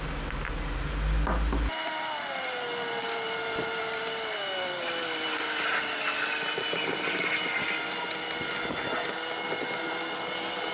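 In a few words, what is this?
hand tools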